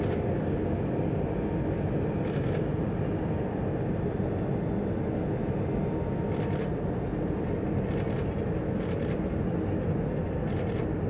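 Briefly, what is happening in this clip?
Steady rumble and whine of jet aircraft at an airport, with a low hum underneath.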